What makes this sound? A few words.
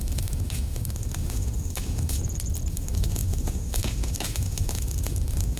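soldering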